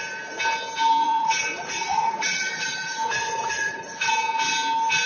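Temple bells ringing in the shrine, struck about twice a second, their ringing tone hanging on between strokes.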